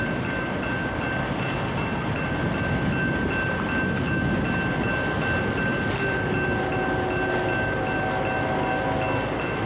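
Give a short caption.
Railroad crossing bells ringing steadily as the gates come down, over a low rumble from the approaching train.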